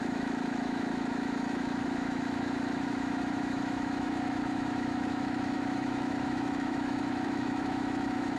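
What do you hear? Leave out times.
Phatmoto Rover motorized bicycle's small four-stroke engine running steadily while riding.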